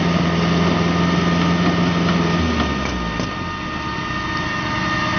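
Concrete pump truck's engine running steadily at raised speed, then dropping to a lower idle about halfway through as pumping ends. Two sharp knocks follow shortly after.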